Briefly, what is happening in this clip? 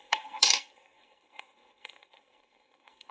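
Clear plastic packaging bag of fly-tying material crinkling and rustling as it is handled, in a few irregular bursts.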